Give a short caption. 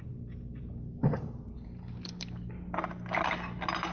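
Metal hand tools clinking, tapping and rattling against bolts and engine parts.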